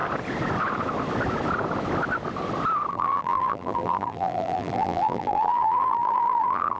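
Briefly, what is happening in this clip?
Wind rushing over the microphone of a moving vehicle, with the vehicle's engine note rising and falling smoothly in pitch as it speeds up and slows along the road.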